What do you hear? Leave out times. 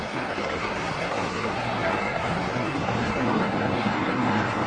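Twin-engine jet airliner climbing out after takeoff at climb power.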